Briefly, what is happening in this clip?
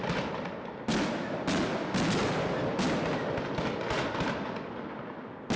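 Aerial firework shells bursting in rapid, overlapping volleys: a dense string of loud bangs.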